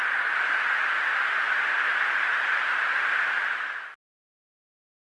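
Steady static hiss of the fighter jet's cockpit radio recording with no voices over it, fading slightly and cutting off just before four seconds in.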